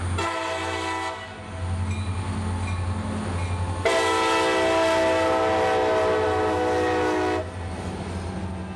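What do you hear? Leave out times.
Diesel locomotive air horns blowing chords: first a short blast.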